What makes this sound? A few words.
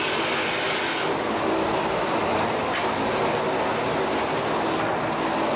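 machinery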